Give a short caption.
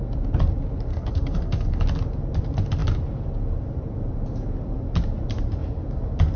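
Computer keyboard typed on in short, irregular bursts of faint key clicks with pauses between them, as login details are entered.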